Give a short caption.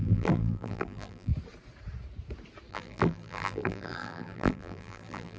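Plastic cargo-sill trim panel of a 2012 Ford Escape being pulled up by hand.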